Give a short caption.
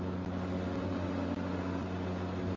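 The de Havilland Canada DHC-6 Twin Otter's two turboprop engines running steadily, heard from inside the cabin: a loud, even drone with a few held low tones.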